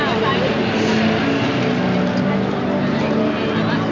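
Busy city street ambience: road traffic passing, including a motor scooter, with the voices of passers-by.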